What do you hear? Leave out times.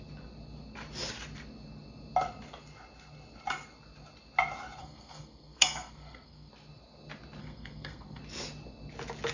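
Chopsticks clinking and scraping against a small saucepan and a plate as fried chicken wings are turned in sauce: scattered light clicks and taps.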